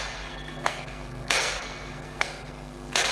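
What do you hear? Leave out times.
All-plastic Little Gunner 6697A foam-dart toy revolver being cocked and fired again and again: a light click.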